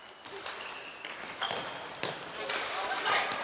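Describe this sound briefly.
Futsal play on a wooden sports-hall floor.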